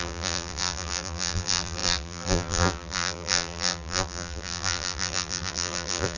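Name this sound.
ink blending tool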